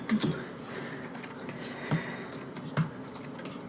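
Photocards being set down one by one on a tabletop and shuffled in the hand, making a few light, separate clicks and taps against a quiet room.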